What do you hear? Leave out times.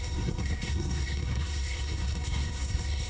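Diesel locomotives of a loaded coal train, a GE AC44CW in the lead, rumbling past at close range.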